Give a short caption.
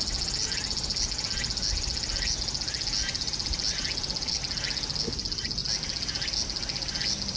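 Insect chorus.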